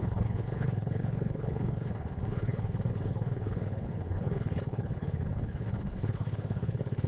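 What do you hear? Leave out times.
Honda GL motorcycle's single-cylinder four-stroke engine running steadily under way, loud and with a fast, even pulsing.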